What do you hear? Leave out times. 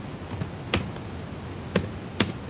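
Scattered sharp, light clicks of fingertips tapping on a phone touchscreen, typing.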